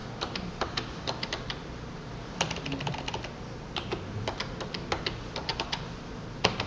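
Computer keyboard typing a web search: irregular keystroke clicks with short pauses between runs. One keystroke about six and a half seconds in is louder than the rest.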